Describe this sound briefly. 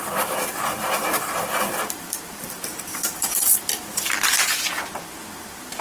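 Ballpoint pen scratching on paper while a plastic spirograph gear rolls around inside a toothed plastic ring, a steady rubbing and ticking.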